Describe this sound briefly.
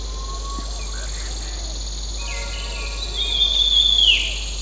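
Forest ambience: a steady chorus of insects droning with a regular pulse.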